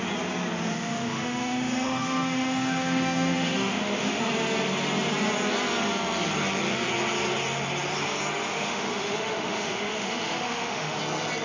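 Race car engines running hard, several at once, their pitch rising and falling as they accelerate and ease off.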